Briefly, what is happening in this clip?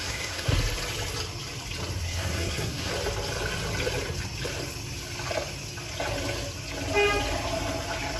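Water being poured back and forth between a white ceramic mug and a stainless steel cup, a steady splashing and trickling.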